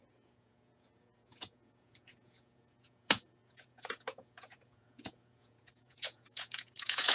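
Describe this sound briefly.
Hockey trading cards being handled and a card pack being torn open.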